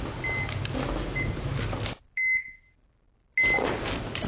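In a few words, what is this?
heart monitor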